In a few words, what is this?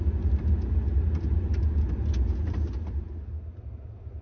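truck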